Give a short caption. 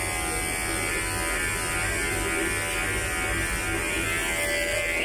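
Electric hair clippers running with a steady buzz while being passed through hair on the head.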